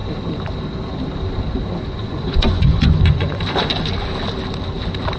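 A quick run of about half a dozen hard knocks and rattles on a boat, all within a second, about two and a half seconds in, over a faint steady hum.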